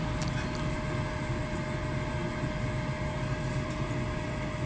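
King KP130 pellet stove's combustion blower and auger motors running steadily under power: a constant mechanical hum with a thin steady tone over it.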